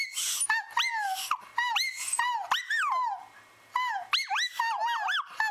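Shih Tzu 'singing': a run of short, wavering howl-like whines that slide up and down in pitch, one after another, with a brief pause about three and a half seconds in.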